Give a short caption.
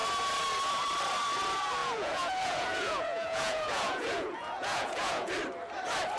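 A large crowd of college students screaming and cheering, with long held yells.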